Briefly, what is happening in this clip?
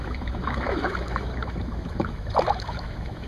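Water lapping and swishing around a kayak, with a few louder swishes.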